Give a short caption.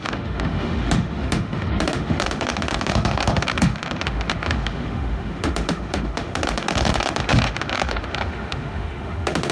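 Aerial fireworks display.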